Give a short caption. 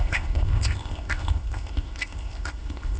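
Close-miked eating of fried patin (pangasius catfish) with sambal and raw green chilies.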